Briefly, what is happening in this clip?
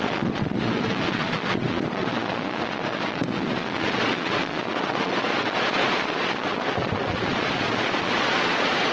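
Fireworks display: a dense, unbroken rattle of rapid bangs and crackles, with many sharp reports standing out.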